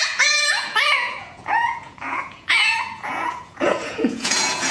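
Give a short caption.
A dog whining and yipping.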